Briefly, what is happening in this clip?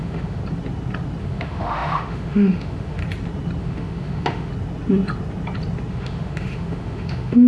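A person eating cake with a metal fork: quiet chewing, small clicks of the fork against a plastic container, and a few brief low hums.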